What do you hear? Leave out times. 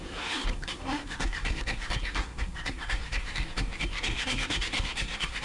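Plastic ID card scraped over wet static-cling window film on glass in quick repeated strokes, squeegeeing the film flat to push out air bubbles, with a few low knocks.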